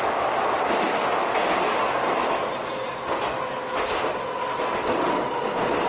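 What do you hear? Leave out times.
Metrowagonmash 81-740/741 'Rusich' metro train heard from inside the car, running through a tunnel. Steady running noise.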